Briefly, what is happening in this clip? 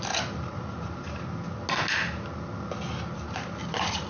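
Cardboard packaging and plastic wrap being handled.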